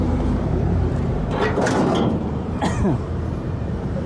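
The hood of a Kubota L3001 tractor being lifted: a scraping rattle about two seconds in, then a short squeak that falls in pitch about a second later, over a steady low hum.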